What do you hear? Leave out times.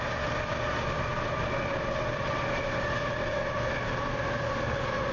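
Inside a MAX light rail car: the train's motor whine falls slowly in pitch as it slows, over a steady low rumble of the running gear.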